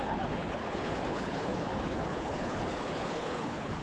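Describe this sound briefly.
Steady rush of whitewater from a fast river rapid churning around an inflatable raft, with wind buffeting the camera microphone.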